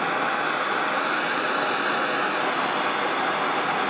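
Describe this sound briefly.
MAP gas torch burning with a steady, loud hiss, heating a steel brush shaft to flow solder into the joint.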